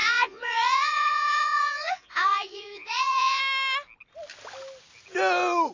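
A young girl's voice singing a tune in long held notes, in several phrases with short pauses between them, the last phrase falling in pitch.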